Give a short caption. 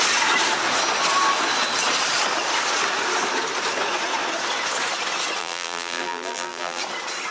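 Heritage passenger train rolling past on a curve.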